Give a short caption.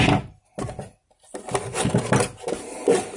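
Steel nails and a pair of pliers being handled and set down on a table, giving a series of irregular knocks and clatters.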